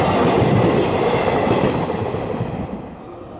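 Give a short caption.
JR East 583 series electric multiple unit passing close by a station platform.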